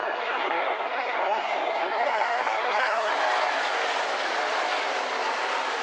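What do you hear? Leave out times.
A pack of dirt-track modified race cars running hard together, their V8 engines blending into a dense, steady drone.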